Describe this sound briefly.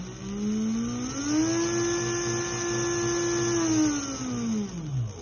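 Freshly rebuilt and greased Mantua/Tyco Mu2 model-train motor test-running in its power truck off a transformer.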